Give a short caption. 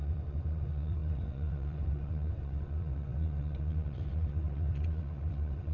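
Airbus A310-300 cabin noise heard from a window seat beside the engine during the descent: a steady low rumble of engines and airflow.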